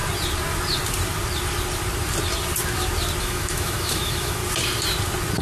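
Light clicks of pliers and a wire connector being handled at a coffee maker's switch, with a louder thump near the end, over a steady low hum and faint chirping.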